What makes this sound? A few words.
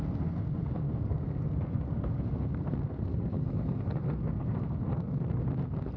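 motorcycle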